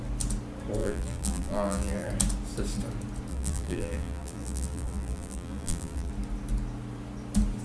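Computer keyboard typing: a run of quick, irregular keystrokes as a sentence is typed out, over a steady low hum.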